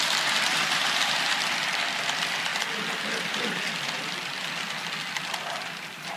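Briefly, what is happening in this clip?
HO-scale model train running along the layout's track.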